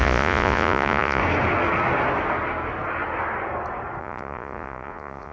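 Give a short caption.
Anti-tank guided missile in flight right after launch.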